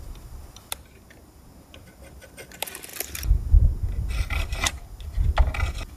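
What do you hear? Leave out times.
Low rumbling with a few light knocks.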